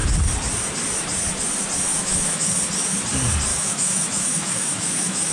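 Forest insects chirping in an even train of high, buzzy pulses, about three a second, with some low scuffing and handling noise near the start.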